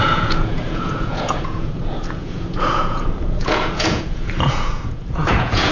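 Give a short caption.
A person breathing and sighing.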